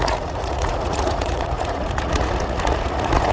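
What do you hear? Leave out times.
Mountain bike descending fast on a loose gravel track: tyres crunching over the gravel with many small rattles and clicks, over a steady low rumble of wind on the microphone.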